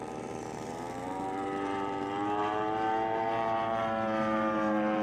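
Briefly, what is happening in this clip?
DLE 55 single-cylinder two-stroke petrol engine and propeller of a large radio-controlled Tiger Moth biplane model in flight.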